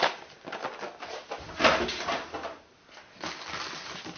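Boxed sets of water-soluble crayons being picked up and moved across a table, their cardboard-and-plastic packaging rustling and bumping in three short bouts: at the start, about two seconds in, and near the end.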